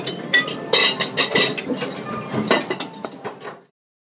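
Clinks and clatter of dishes and cutlery in a restaurant: a run of sharp knocks and clinks over background room noise, stopping abruptly near the end.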